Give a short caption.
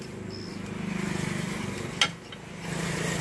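Evinrude 12 hp two-stroke outboard motor running unevenly on a test start.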